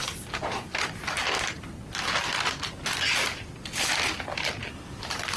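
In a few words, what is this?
paper bag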